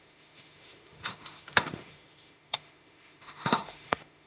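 A few light clicks and taps, about five in four seconds, from a plate and kitchen utensils being handled while rounds of mathri dough are laid out.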